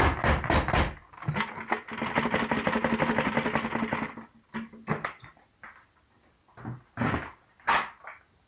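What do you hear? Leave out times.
Dry red lentils pouring from a tipped container onto a thick pile carpet: a steady hiss of falling grains in several pours.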